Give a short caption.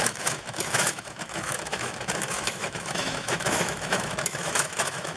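Magnetic incline conveyor dragging small stamped steel parts up out of a heaped hopper. The parts make a dense, continuous clatter and clinking as they rattle against each other and the textured metal bed.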